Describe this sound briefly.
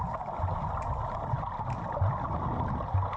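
Water sloshing and gurgling, with irregular low thuds.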